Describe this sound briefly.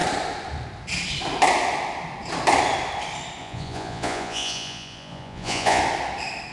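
Squash ball being hit back and forth in a rally.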